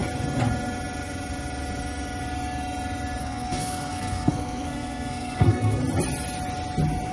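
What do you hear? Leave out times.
Swing-arm shoe-material cutting press running with a steady motor hum.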